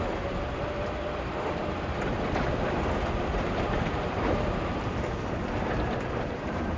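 A 1966 Morris Minor driving over a bumpy road, heard from inside the car: a steady rumble of its four-cylinder engine and road noise, with small knocks and rattles from the body.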